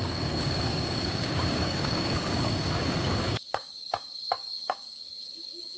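Shallow stream water rushing steadily through a net fish trap, then cut off abruptly. Four sharp knocks follow, a little under half a second apart.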